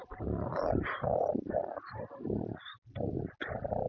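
A person's voice making a run of short, rough growling and gobbling noises, a monster-style imitation of greedy eating, broken by brief pauses.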